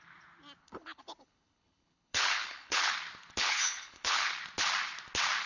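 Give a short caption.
Glock 17 Gen 5 9mm pistol firing a long string of single shots.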